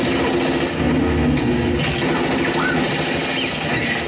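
Action-film soundtrack: a loud, steady, dense mix of mechanical-sounding noise with low pitched tones underneath, and no speech.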